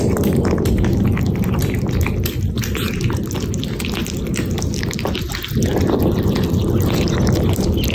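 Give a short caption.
Several kittens eating wet cat food from bowls: quiet, continuous smacking, lapping and chewing clicks from many small mouths at once.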